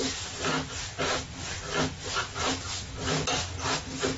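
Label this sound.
lathe chuck key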